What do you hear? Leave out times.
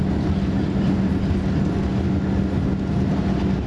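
Cabin sound of a Boeing 787-9's General Electric GEnx engines at takeoff thrust through the takeoff roll and initial climb: a loud, steady rumble with a constant low hum.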